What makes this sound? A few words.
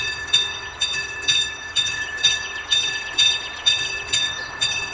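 crossing bell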